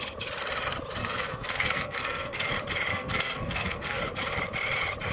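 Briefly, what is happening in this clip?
Wood lathe running with a steady hum while a hand-held turning tool cuts into a spinning wood blank, making a rasping scrape as shavings come off.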